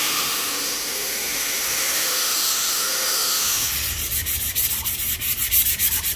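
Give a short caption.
Sandpaper rubbing on a rosewood axe handle.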